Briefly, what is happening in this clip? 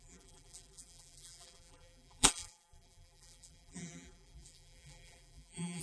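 Handling of a cheap plastic spring-powered BB pistol while it is loaded.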